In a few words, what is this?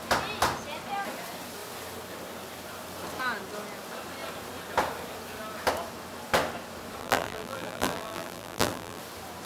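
kitchen knocks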